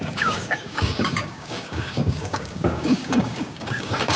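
Several men laughing together in loud, broken bursts, with voices overlapping.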